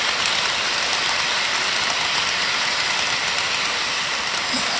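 HO-scale model freight train running along the track: a steady rushing whir of wheels and locomotive motors on the rails, with faint scattered clicks.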